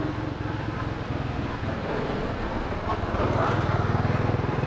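An engine running steadily, growing louder about three seconds in, with a brief rustle around the same time.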